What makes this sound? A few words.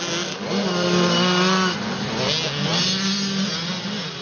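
motorcycle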